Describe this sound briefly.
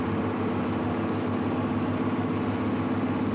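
Steady hum of a harbour tour boat's engine, heard from on board.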